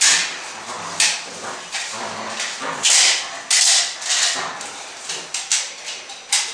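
A Malinois puppy biting and tugging at a rag lure on a stick over a concrete floor: a run of short, sharp swishing and scuffing noises, the loudest two about three and three and a half seconds in.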